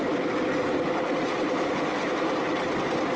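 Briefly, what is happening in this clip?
Ride-on miniature park railway train running along its narrow-gauge track: a steady rolling noise of small wheels on the rails, with a faint steady whine through it.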